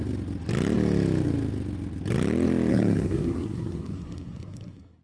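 Motorcycle engine revved three times, about a second and a half apart, each rev rising quickly in pitch and then falling back, the last one dying away.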